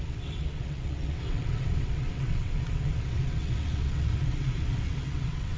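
Steady low rumble, with a single small click just after the start.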